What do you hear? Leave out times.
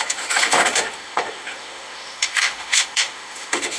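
Light rapid clicking and ticking of a radiator bracket and its screw being handled and hand-tightened on a steel core support.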